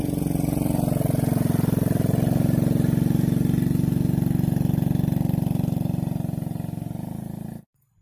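Small motorcycle engine running hard under load as it climbs a steep dirt slope. It grows louder as it passes close by, then fades as it rides away uphill, and cuts off suddenly near the end.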